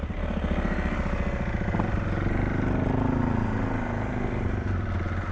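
Motorcycle engine running steadily, then revving as the bike pulls away, its pitch rising and falling about halfway through.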